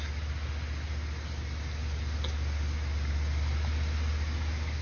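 Steady low rumble under a faint even hiss.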